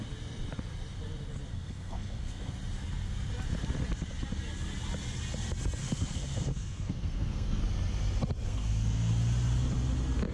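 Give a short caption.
Safari jeep driving along a road, its engine and wind making a steady rumble on the vehicle-mounted camera.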